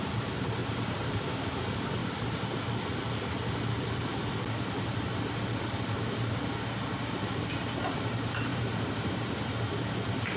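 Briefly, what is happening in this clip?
Chicken pieces and onions sizzling in hot oil in a pot: a steady hiss over a low hum.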